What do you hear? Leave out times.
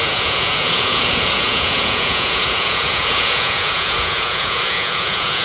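Scanner receiver on 27.255 MHz AM giving a steady harsh hiss of radio-control data bursts.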